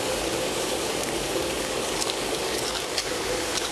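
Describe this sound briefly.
Pork mince and diced tomatoes sizzling steadily in a frying pan, with scattered small pops over a steady low hum.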